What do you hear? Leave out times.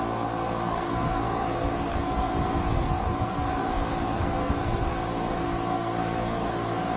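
Small Craftsman air compressor running steadily on its first run after being plugged in, its motor and pump filling the tank.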